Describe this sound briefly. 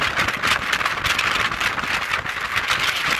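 Wind buffeting the microphone on the open deck of a moving ferry, over a steady rush of water and engine noise.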